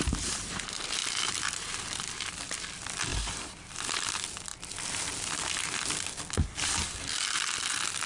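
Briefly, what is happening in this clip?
Hands crushing and squeezing crumbled pink powder made of peroxide-treated cornstarch, calcium carbonate and gym chalk, mixed with bits of dried rose petals and leaves. It crunches and crumbles in repeated handfuls.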